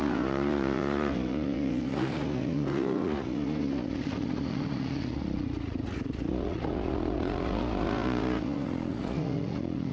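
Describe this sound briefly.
Motocross bike engine revving up and dropping off again and again as the rider works the throttle and gears around the track, heard from the rider's helmet.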